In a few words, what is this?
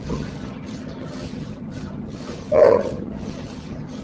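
yelp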